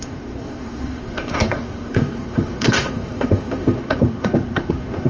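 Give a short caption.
Irregular clicks and taps of a screwdriver working screws and of hands handling a circuit board and its plastic chassis, over a faint steady hum.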